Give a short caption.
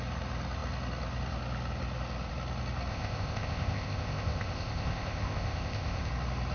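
Engines of large wooden cargo boats travelling on the river: a steady low hum that grows slowly louder as the boats approach.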